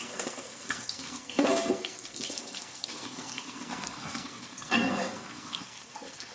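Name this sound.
frying oil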